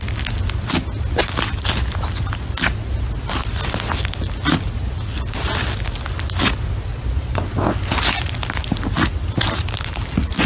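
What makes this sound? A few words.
slime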